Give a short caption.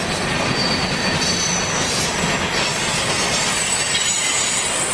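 Open-top coal cars of a long freight train rolling past close by on a curve.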